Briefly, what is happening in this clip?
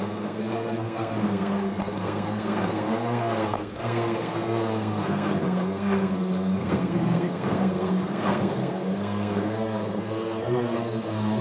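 Battery-powered random orbital sander running steadily while sanding the painted steel top of a filing cabinet. Its motor hum wavers a little in pitch as it is pressed and moved over the metal, over a steady high whine.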